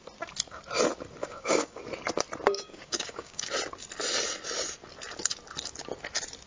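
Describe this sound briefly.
Close-miked eating of braised bullfrog pieces in spicy sauce: many quick wet mouth clicks and chewing smacks.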